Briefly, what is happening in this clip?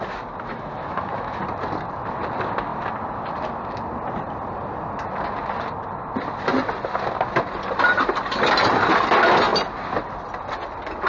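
Junk being rummaged through inside a dumpster: scattered knocks and clinks of objects being moved and set down.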